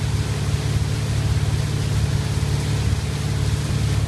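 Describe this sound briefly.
Motorboat engine running at a steady towing speed, a constant low drone, under a steady rush of wind and churning wake water.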